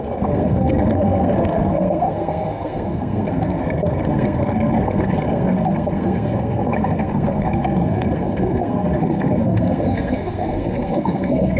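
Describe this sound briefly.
Air bubbles streaming from diving gear underwater, heard muffled through a waterproof camera housing as a steady bubbling rush.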